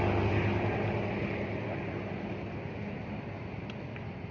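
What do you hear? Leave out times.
A motor vehicle's engine running nearby.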